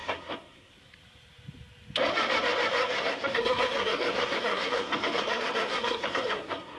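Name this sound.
tractor engine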